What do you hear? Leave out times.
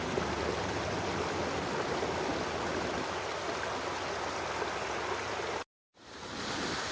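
Small mountain creek rushing and splashing steadily over rocks in shallow cascades.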